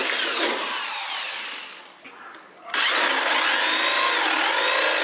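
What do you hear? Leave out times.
Corded electric drill with a hole saw cutting through PVC pipe, a whine that rises and falls as the teeth bite.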